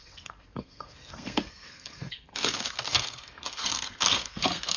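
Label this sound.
snack wrapper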